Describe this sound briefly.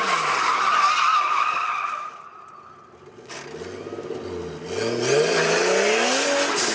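Drift car's engine revving up and down over and over while its tyres squeal through the slides.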